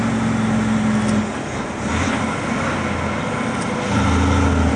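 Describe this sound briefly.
Loaded off-highway logging truck's diesel engine pulling up the road as it approaches.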